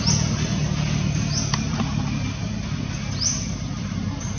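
Four short, high chirps, each sweeping upward, spaced a second or more apart, over a low hum of distant traffic that slowly fades.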